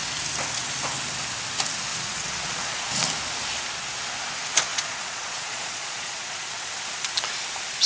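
Idling car engine, a low steady hum under general street noise that fades about three seconds in, with a few faint clicks.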